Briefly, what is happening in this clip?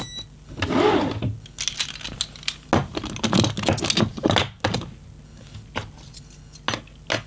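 Steel handcuffs being handled.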